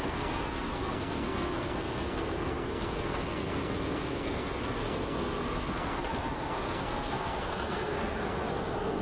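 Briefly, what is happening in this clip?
Sodi SR5 rental kart's engine running hard under racing throttle, heard from on board, its pitch drifting slowly up and down through the corners over a heavy, steady low rumble.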